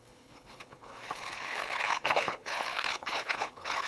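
Scissors cutting through paper: a dry shearing scrape with a few sharper snips, starting about a second in.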